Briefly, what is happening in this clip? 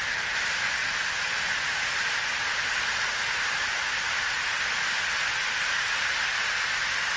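Pacific surf breaking on a sandy beach, heard as a loud, even hiss that holds steady with no single wave standing out.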